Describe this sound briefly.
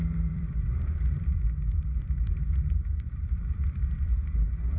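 Car driving along an unpaved dirt road: a loud, steady low rumble of engine and tyres on the dirt, with scattered small ticks.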